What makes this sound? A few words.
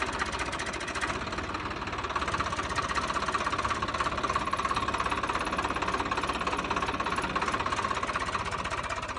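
tractor engine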